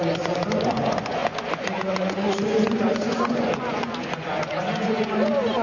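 Arena audience applauding and cheering, with hand claps close by, in reaction to a figure skater's score being shown.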